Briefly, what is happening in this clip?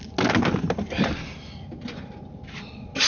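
Gear being handled and packed: rustling with a series of knocks and clatters.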